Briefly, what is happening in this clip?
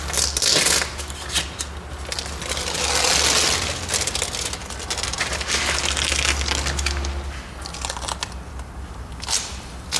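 Crinkling and crackling of adhesive tape and its backing being handled and pressed on by hand.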